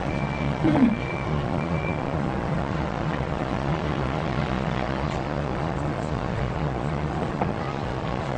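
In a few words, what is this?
background noise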